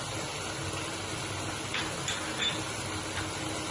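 Grated carrots frying in ghee in a nonstick pan, a steady soft sizzle, with three light ticks about two seconds in.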